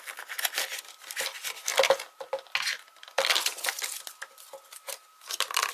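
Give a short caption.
Cardboard and paper packaging handled and opened by hand.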